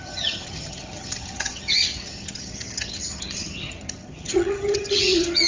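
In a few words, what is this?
birds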